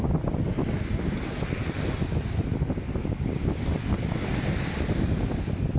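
Small sea waves washing onto the shore, with wind buffeting the phone microphone in a steady low rumble; the wash of the water swells twice.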